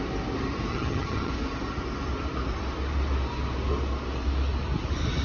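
Container freight train running away along the track after passing, a steady rumble of wheels on rail that dies down a little near the end.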